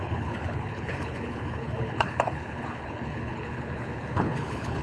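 Street ambience with a steady traffic hum, broken by sharp clinks of utensils on the stall's steel pani pots: two close together about halfway through and a third a couple of seconds later.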